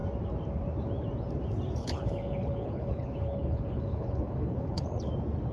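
Steady rushing outdoor background noise with faint birds chirping and a faint steady hum underneath. A sharp click comes about one and a half seconds in, and a short falling whistle about four and a half seconds in.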